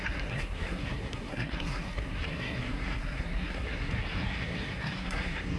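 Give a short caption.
Mountain bike ridden along a dirt singletrack: steady wind buffeting on the microphone with tyres rolling over dirt, and scattered knocks and rattles from the bike over bumps.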